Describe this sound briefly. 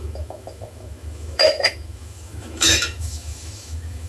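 A metal spoon scraping and clinking against a steel pan as pickle is spooned out. The strokes are scattered with quiet gaps between them.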